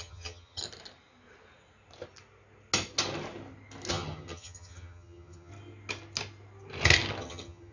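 Handling sounds: light clicks and taps as small plastic toy pieces are touched, with louder rubbing rustles about a third of the way in, near the middle, and near the end.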